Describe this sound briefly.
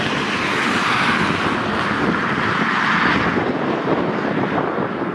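Jet airliner engines running at taxi power.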